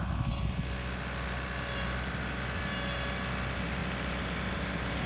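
Snow Rabbit 3 compact snow groomer's engine running steadily as the tracked machine drives forward pushing snow with its front blade.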